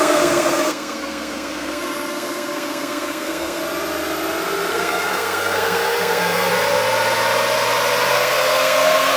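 Next-gen Ford Ranger's twin-turbo diesel engine under load on a chassis dyno, with a short cut about half a second in, then pulling up through the revs in one long, steadily rising run. A faint high whine climbs along with it.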